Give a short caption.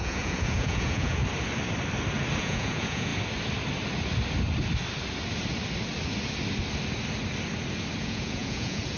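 Turbine-powered radio-controlled scale helicopter flying in to land.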